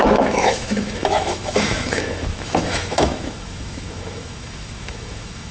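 Gloved hands working rubber coolant hoses and plastic quick-connect fittings loose in a car's engine bay: light rustling with a few sharp plastic clicks and knocks, the last about three seconds in.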